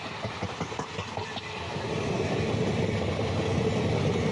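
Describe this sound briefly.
Passenger train coaches rolling past at speed, their wheels running over the rails in a steady rumble.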